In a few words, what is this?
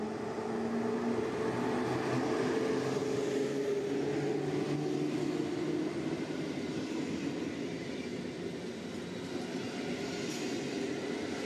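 train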